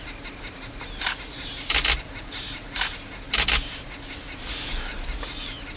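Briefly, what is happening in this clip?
Outdoor ambience of small birds chirping and calling, with many short high chirps throughout.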